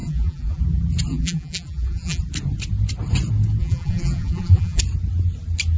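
Domestic cat purring close up, a steady low rumble, with many short wet clicks from its mouth working at its own paw.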